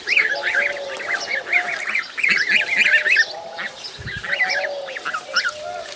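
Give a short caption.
A flock of young African goose goslings calling continuously while feeding.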